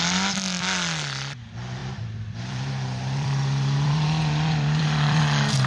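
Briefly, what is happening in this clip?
An off-road SUV's engine runs steadily as it drives along a muddy track.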